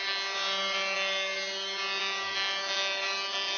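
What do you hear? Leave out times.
Electric power tool running at a steady speed while cutting and shaping wood, with a steady motor whine over the grinding and rubbing of the wood; the sound changes abruptly a few times.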